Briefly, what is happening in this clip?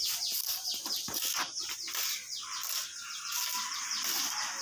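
Bamboo being split and trimmed with a heavy blade against a wooden block: irregular sharp knocks and cracks, with dry bamboo strips clattering. A steady high insect drone of crickets runs underneath.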